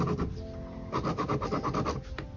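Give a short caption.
Pen scratching on sketchbook paper in quick, short strokes, in three spells with brief pauses between them, after a light knock as the pen touches down.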